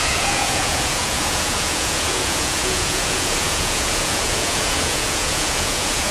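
Steady, even rushing noise filling an indoor swimming pool hall, the water-like wash of a natatorium.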